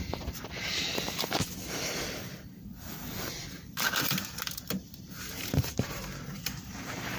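Irregular crunching and rustling with scattered sharp clicks and knocks, loudest about three and a half seconds in.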